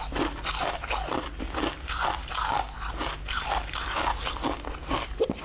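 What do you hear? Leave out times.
Close-up crunching and chewing of blue-tinted crushed ice in the mouth: a rapid, continuous run of crisp crunches, over a steady low hum.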